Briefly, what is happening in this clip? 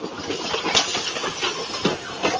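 Automatic screw-locking assembly machine running, with frequent irregular clacks and knocks from its moving parts.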